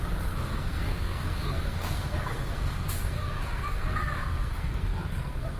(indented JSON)
{
  "title": "Nanchang Park, Zhongzheng Dist., Taipei City - in the Park",
  "date": "2017-02-03 18:09:00",
  "description": "in the Park, Child, Children's play area, Traffic sound",
  "latitude": "25.03",
  "longitude": "121.52",
  "altitude": "17",
  "timezone": "GMT+1"
}